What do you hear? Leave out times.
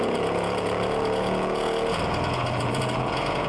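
Pioneer subwoofer driver overdriven hard enough to burn it out.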